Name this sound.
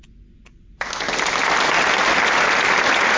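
applause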